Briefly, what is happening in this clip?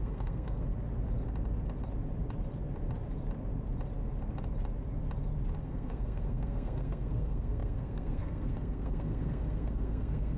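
Heavy motorhome on the move: its engine runs low and steady under a constant patter of small clicks and rattles.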